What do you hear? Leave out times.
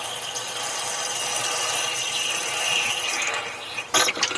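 Distilled water trickling from a plastic bottle into a cell of a flooded lead-acid starting battery, topping up a battery that had run low on water.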